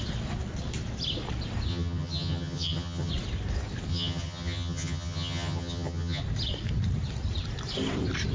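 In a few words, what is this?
bird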